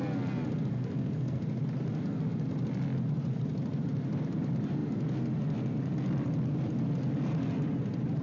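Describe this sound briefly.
A pack of Yamaha race motorcycles running together on the starting grid: a dense, steady engine drone, with throttles blipped now and then into short revs.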